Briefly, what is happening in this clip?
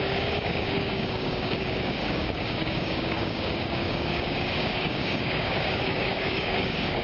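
Suzuki GSX-R inline-four sport bike heard from onboard at speed, with the engine note rising and falling several times as the throttle opens and closes through corners, under a heavy rush of wind.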